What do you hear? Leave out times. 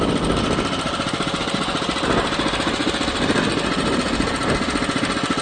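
Honda FJ500 DLX tiller's small four-stroke petrol engine running steadily while it tills soil.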